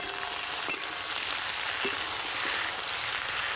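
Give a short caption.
Potato, brinjal and capsicum sizzling in hot oil in a metal wok as chopped tomato goes in and a spatula stirs, scraping and clicking against the wok several times.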